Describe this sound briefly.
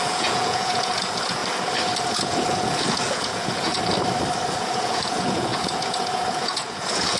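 A small fishing boat's engine running steadily with a constant hum, over wind and sea noise.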